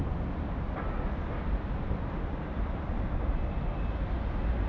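Steady low rumble with an even hiss above it: outdoor background noise, with no distinct event standing out.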